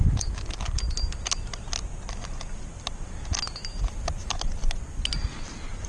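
Climbing rack of metal cams and carabiners clinking and jangling on a harness, with many scattered sharp clicks and a few short metallic rings as a cam is taken off and placed in a crack. A low rumble runs underneath.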